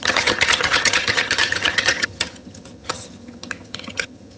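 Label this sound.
plastic pouch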